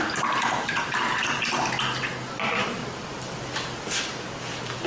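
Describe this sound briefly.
A paintbrush being swished and tapped in a jar of water, with irregular splashes and clinks in two bursts.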